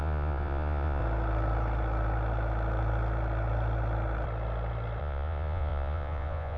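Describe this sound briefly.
Belarus 510 tractor's diesel engine running steadily under load as it pulls a plough through dry soil.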